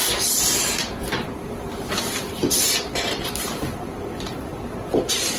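Felt-tip marker drawn across chart paper, faint scratchy strokes as letters are lettered, with a short knock about four and a half seconds in.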